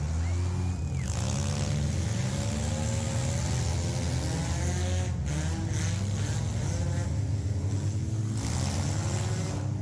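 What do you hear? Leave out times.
Several stock compact demolition-derby cars' engines running and revving together, their overlapping notes rising and falling as the cars push and ram one another.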